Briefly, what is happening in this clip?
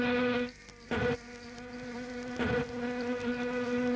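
A fly buzzing in a steady drone that wavers slightly in pitch, broken by four short, louder bursts.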